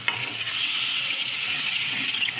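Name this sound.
sizzling pan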